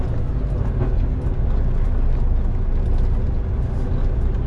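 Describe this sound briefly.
Road train's diesel engine heard from inside the cab, running at low speed, its pitch shifting up and down a few times as the truck manoeuvres.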